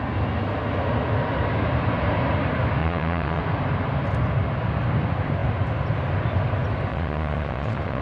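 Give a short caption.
A Boeing 737-800's CFM56-7B turbofan engines at takeoff thrust as the jet accelerates down the runway.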